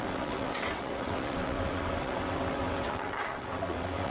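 Metal automatic-transmission parts clinking against each other as they are handled during a teardown: a quick double clink about a second in and a short cluster of clinks around three seconds in, over a steady background hum.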